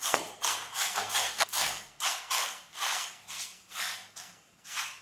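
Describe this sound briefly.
Trowel and hand work on a sand-and-cement floor-tile mortar bed.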